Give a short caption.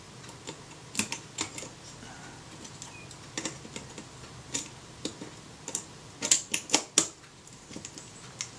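Light metal clicks and taps as the top cover of a Kodak Retina IIIc is eased down and seated onto the camera body.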